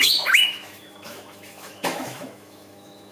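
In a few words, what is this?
fairy-bluebird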